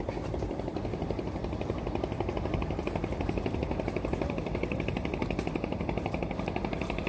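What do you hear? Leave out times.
A boat's engine running with a rapid, even chugging that grows slightly louder.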